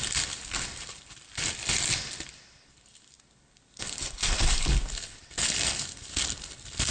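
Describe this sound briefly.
Packaging crinkling and rustling in bursts as accessories are handled and pulled out of a box.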